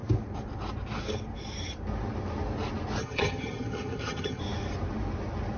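Kitchen knife slicing fresh strawberries on a small wooden cutting board, with faint scraping and rubbing. There is a soft low thump just after the start and a single sharp click about three seconds in.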